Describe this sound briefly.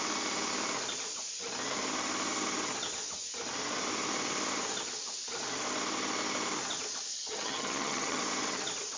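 Airless paint sprayer running and spraying.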